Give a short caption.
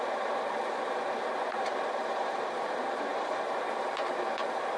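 Utility knife trimming a hook-and-loop sanding disc against a wooden block.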